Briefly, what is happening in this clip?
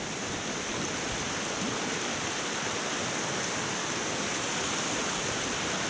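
Steady rushing of river water, mixed with wind noise on the microphone.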